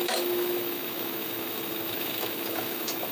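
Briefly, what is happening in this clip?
Small scattered clicks and taps of pliers and a screwdriver on a wall outlet's terminal screws and wires as the white wires are looped onto the silver screws and screwed down.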